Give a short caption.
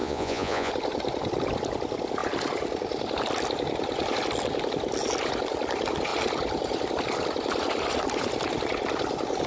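Shallow seawater washing and trickling at the shoreline, a steady wash with a few soft clicks scattered through it.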